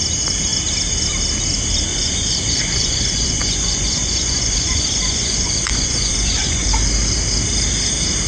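A steady chorus of insects, pulsing high and fast at about four beats a second over a faint steady whine, starting after half a second of dead silence. A single sharp click comes about five and a half seconds in.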